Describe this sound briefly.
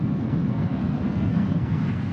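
Airplane flying overhead, a loud rushing engine noise that slowly fades as it passes and moves away.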